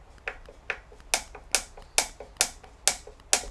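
Hand Phillips screwdriver driving a long wood screw into a pre-drilled hole in a wooden bench leg, making a sharp click with each turn, about two a second. The clicks get louder about a third of the way in, as the screw tightens.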